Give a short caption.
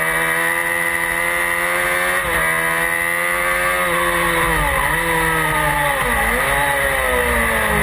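Honda CBR 600 F Sport's inline-four engine at track pace, its pitch rising again and again through the gears and falling on downshifts.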